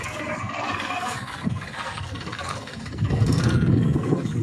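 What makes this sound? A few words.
tractor engine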